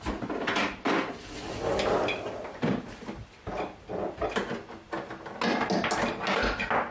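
A heavy Keurig coffee maker on a furniture slider being slid across a kitchen countertop: scraping slides with sharp knocks and clatter as it is handled.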